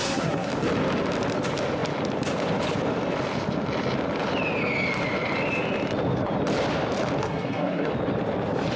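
New Year's Eve fireworks and firecrackers going off all around, a dense, unbroken crackling and banging. About four seconds in, a short whistle slides down in pitch.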